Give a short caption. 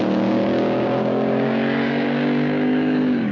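The 426 Hemi V8 of a drag-racing pickup accelerating hard, its pitch rising, breaking at a gear change, rising again.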